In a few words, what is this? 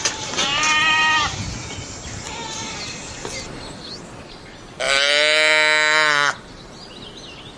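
calf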